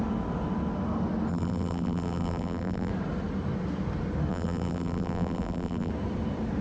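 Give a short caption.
Kawasaki C151B electric train moving past at a crawl of about 10 km/h, with a steady hum throughout.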